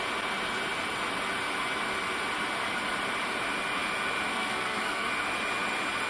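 Steady cabin noise inside a Fokker 100 airliner's cockpit in flight: an even rush of airflow, engines and air conditioning, with a faint steady high whine.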